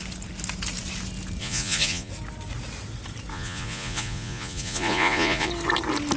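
Dry twigs and sticks crackling and snapping as they are handled, a busy run of sharp clicks and rustles that grows denser near the end.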